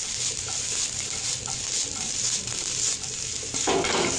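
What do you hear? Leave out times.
Grated carrot and sliced French beans sizzling in oil in a non-stick pan while a wooden spatula stirs and scrapes them.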